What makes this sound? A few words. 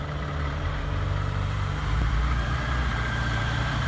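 wheel loader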